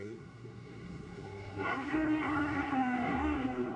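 A young cow mooing: one long moo that starts a little under two seconds in and falls slightly in pitch.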